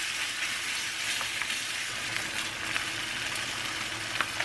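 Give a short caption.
Food sizzling in a hot frying pan on a gas stove, a steady hiss.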